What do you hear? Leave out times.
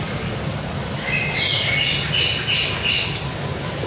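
Insects trilling on one steady high note that breaks off now and then.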